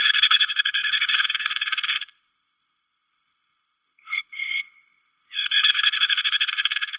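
A prenjak (prinia) giving its rapid, rattling chatter ('crecetan'), the distress call of a trapped bird used as a lure call. It comes in two bursts of about two seconds each, with two short notes between them.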